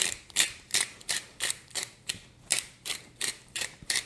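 Pepper mill being twisted to grind pepper: a short, crunchy ratcheting rasp with each turn, about three a second.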